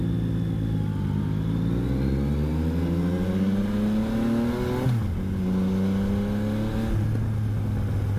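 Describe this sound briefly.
Yamaha Tracer 900 GT's 847 cc three-cylinder engine accelerating hard through the gears, its pitch rising in each gear and dropping sharply at each upshift, over and over.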